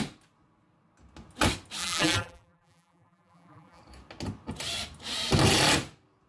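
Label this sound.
drill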